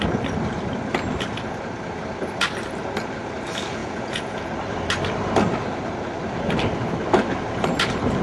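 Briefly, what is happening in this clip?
Iron hammers striking granite rocks by hand, breaking them into gravel.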